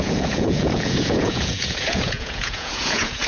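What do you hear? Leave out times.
Wind noise buffeting an action camera's microphone while a full-suspension mountain bike rides a forest trail.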